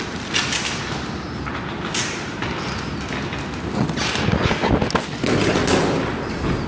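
Boxing gloves smacking during sparring: scattered punches early on, then a quick flurry of sharp smacks in the middle, over gym room noise.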